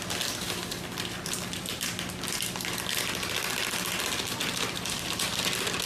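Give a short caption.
A foil packet of matzo ball mix crinkling and crackling continuously as it is opened and its dry mix shaken out into a plastic bowl, over a faint steady low hum.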